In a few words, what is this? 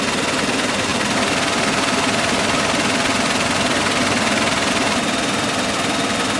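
helicopter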